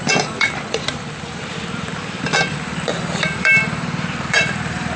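A steel spoon clinking against a steel plate and an aluminium pot as boiled potatoes are lifted out and set down. There are about seven sharp clinks, several with a short metallic ring.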